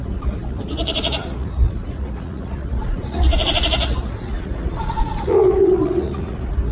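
Goat kids bleating: a few short calls spaced a couple of seconds apart.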